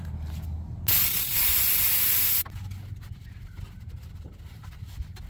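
Aerosol can of brake cleaner sprayed in one steady hiss lasting about a second and a half, starting about a second in and cutting off sharply.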